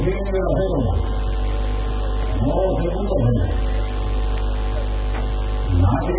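Steady electrical mains hum. About every three seconds a pitched sound swoops up and back down in pitch.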